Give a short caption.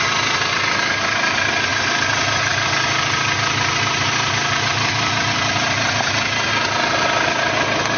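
Polaris Trail Boss 250's single-cylinder two-stroke engine idling steadily after a cold start.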